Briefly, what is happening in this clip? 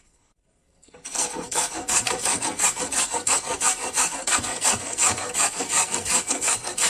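A carrot being grated on a stainless steel box grater.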